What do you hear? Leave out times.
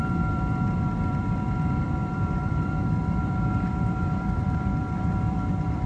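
Rolls-Royce RB211 turbofan engines of a Boeing 767-300ER during its takeoff roll, heard inside the cabin near the wing.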